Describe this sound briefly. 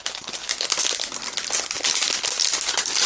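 Crinkly packaging rustling and crackling as a pack of board game player boards is unwrapped by hand.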